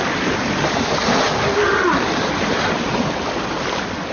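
Steady rushing of a shallow river, with water splashing around a wading elephant's legs.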